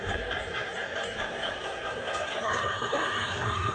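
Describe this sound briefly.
Battery-powered toy steam locomotive running steadily along plastic track, its small motor and wheels making a continuous rattling hum.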